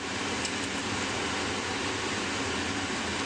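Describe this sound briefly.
Steady, loud rushing hum of a fan or air-handling unit.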